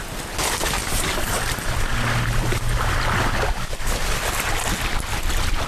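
Wind buffeting the microphone: a loud, steady rushing noise with a heavy low rumble, starting abruptly about half a second in.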